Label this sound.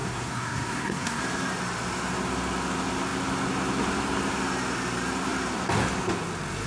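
SUV engine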